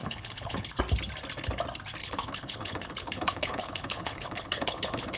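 Raw eggs being beaten with a fork, rapid even strokes clicking against the bowl.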